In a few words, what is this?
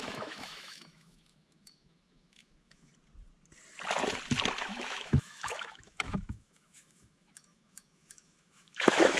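fish splashing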